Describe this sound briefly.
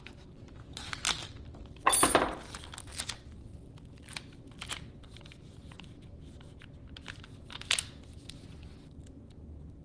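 Tyvek tape being peeled, torn and pressed down by hand: irregular short crackling, tearing and rubbing sounds with quiet stretches between them.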